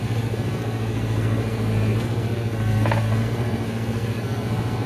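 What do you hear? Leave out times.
Motor vehicle engine running steadily, a constant low hum with a few short ticks.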